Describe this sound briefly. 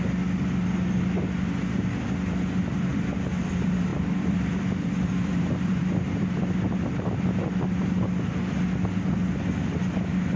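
Steady drone of a moving road vehicle heard from inside the cabin: a constant low engine hum over even road and wind noise.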